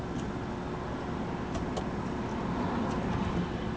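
Steady low hum of a car idling at a traffic light, heard from inside its cabin, with other cars passing in front. Two faint clicks come about two seconds in.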